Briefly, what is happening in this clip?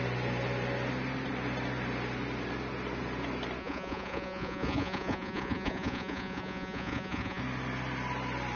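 Caterpillar excavator's diesel engine running steadily while the boom and bucket dig, its note shifting slightly up and down several times.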